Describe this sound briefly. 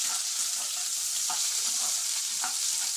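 Sliced onions sizzling in hot oil in a metal kadhai, frying lightly with cumin, garlic and dried chilli. A steel spatula scrapes and clinks against the pan in short irregular strokes as they are stirred.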